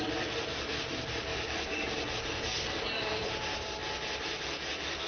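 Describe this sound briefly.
Steady choppy radio static from a spirit box sweeping through stations.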